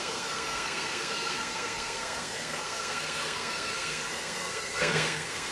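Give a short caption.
2-6-0 steam locomotive Glenbrook, under steam, hissing steadily, with three short louder gusts of hiss.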